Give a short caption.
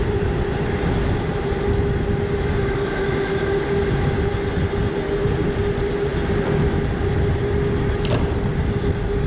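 Electric go-kart motors whining as the karts accelerate away.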